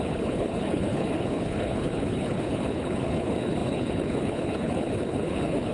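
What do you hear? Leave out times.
Triumph Tiger 800 XCa motorcycle riding steadily along a gravel road: a loud, even rush of wind on the camera microphone mixed with engine and tyre noise, with no change in speed.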